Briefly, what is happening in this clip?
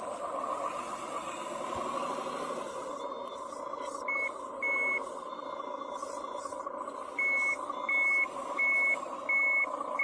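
Radio-controlled Cat wheel loader running, its engine-like drive sound rising and falling in pitch as it moves.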